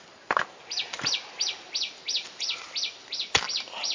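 A bird calling a fast series of about a dozen downslurred whistled notes, about three a second. Rough stones are handled over it, with three sharp knocks, the loudest about three and a half seconds in.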